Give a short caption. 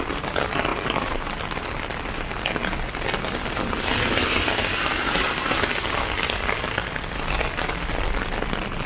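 Rain pattering on a clear umbrella overhead: a dense, steady patter of drops with a hiss.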